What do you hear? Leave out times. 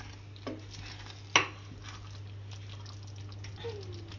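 Wooden spoon stirring through thick, wet cooked wheat in a metal pot, faint and squelchy, with a few sharp knocks of the spoon against the pot.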